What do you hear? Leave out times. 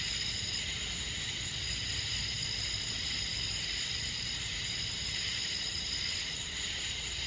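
A night chorus of crickets and other insects: several steady, overlapping high trills.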